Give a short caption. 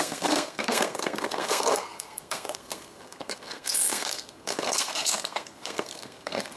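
Expanded-polystyrene foam shipping box being handled and opened: foam parts rubbing, scraping and knocking in irregular bursts as the lid is worked off.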